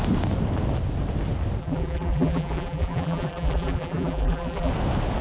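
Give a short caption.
Wind buffeting the microphone over the rush of rain and wet-road noise from a car driving along a rain-soaked road: a steady noise, heaviest in a deep rumble.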